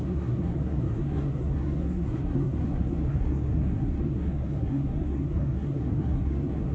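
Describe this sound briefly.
Fendt tractor's diesel engine running at a steady speed under way on the road, heard from inside the cab as an even, low drone.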